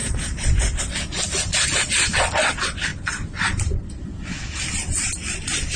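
Kitchen knife sawing through raw buffalo meat on a plastic cutting board: faint, quick repeated strokes, with a short pause about three and a half seconds in.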